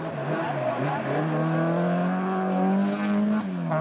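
Small hatchback rally car's engine pulling hard past on a dirt stage, its pitch climbing steadily, then falling suddenly near the end and running on lower.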